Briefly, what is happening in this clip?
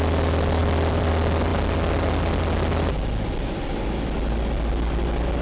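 Cessna 172 Skyhawk's engine and propeller droning steadily, heard loud inside the cabin.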